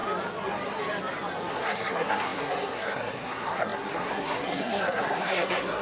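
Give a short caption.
Crowd chatter: many voices talking at once, at a steady level, with no single voice standing out.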